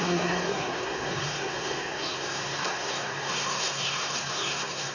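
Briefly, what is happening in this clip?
A few sharp clicks and light ticks from small metal parts of a dismantled Shimano Ocea Conquest baitcasting reel as its drag washers are handled and set down.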